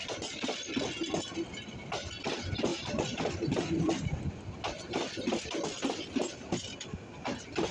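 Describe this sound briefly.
Intercity passenger train's coaches rolling past, wheels clattering and knocking irregularly on the track over a steady rumble.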